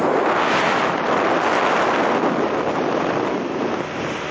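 Wind buffeting the microphone on a moving speedboat, over the rush of water along the hull and a low, steady engine hum.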